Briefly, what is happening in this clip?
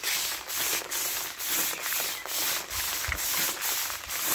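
Hand-pump pressure sprayer hissing as its lance mists liquid NPK fertilizer solution onto plants, the hiss swelling and fading in quick regular pulses.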